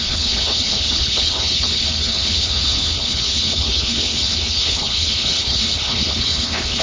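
Steady hiss with a low hum beneath it, at an even level throughout. A short child's vocal sound comes near the end.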